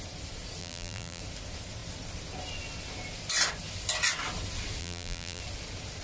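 Spatula stirring beef brisket and potatoes in curry sauce in a wok over high heat, the sauce hissing steadily in the hot pan. About halfway through, two loud scrapes of the spatula against the wok.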